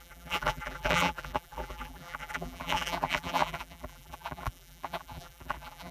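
Irregular clicks, scrapes and rustles of a plastic toy tractor's front loader and cardboard-tube bales being handled. The loudest clatter comes about a second in and again around three seconds in.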